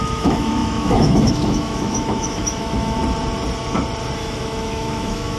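Hydraulic press baler's electric motor and pump running with a steady hum, with a few dull knocks over it.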